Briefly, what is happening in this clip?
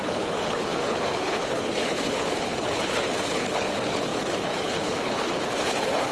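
KTM 620 LC4 single-cylinder four-stroke engine running at speed, largely buried under wind rushing over the microphone.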